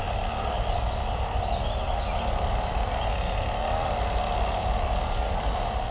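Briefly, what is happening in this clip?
Steady outdoor background noise.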